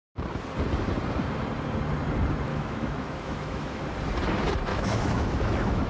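Deep, continuous rolling rumble of thunder, the sound of a storm. It cuts in abruptly just after the start, and a rising hiss of wind or rain builds over it near the end.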